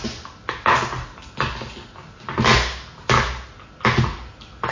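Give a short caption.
Flower-shaped silicone pop-it fidget toy being pressed bubble by bubble with a fingertip.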